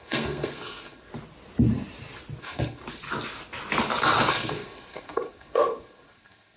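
Clicks, knocks and rustles of a plastic fabric-softener bottle being handled and its screw cap twisted off. The sharpest knock comes about four seconds in, and the sound cuts off to silence just after six seconds.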